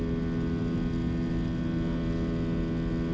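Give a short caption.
Airbus A320 IAE V2500 turbofans at takeoff and climb thrust, heard inside the cabin from a forward window seat just after liftoff. A steady engine drone with several steady humming tones over a low rumble.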